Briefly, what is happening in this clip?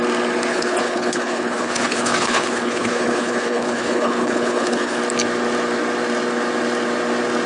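Microwave oven running with a steady hum.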